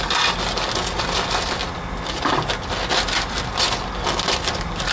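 Small clear plastic bag crinkling faintly as it is handled, with a few soft clicks scattered through.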